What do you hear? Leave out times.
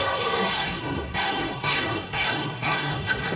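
Heavy trucks driving past in convoy with their horns sounding, a run of pitched horn notes that step up and down in pitch over a steady low engine rumble.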